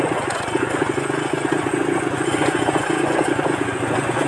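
Motorcycle engine running steadily at low speed while riding, a fast, even pulsing hum over road and wind noise.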